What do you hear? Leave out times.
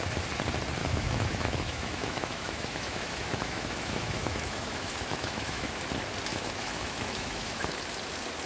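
Heavy rain falling steadily.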